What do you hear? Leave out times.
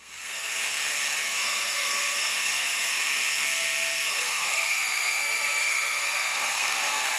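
A few clicks as a 125 mm cut-off disc is fitted onto an angle grinder.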